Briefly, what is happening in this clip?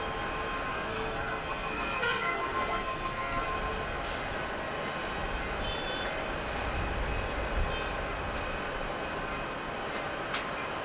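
Jet airliner engines heard from a distance.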